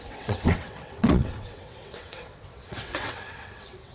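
A few short knocks and bumps, the loudest a little over a second in, with fainter ones about three seconds in, over a quiet background.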